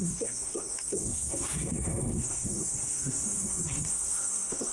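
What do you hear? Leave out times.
A steady, high-pitched chorus of insects.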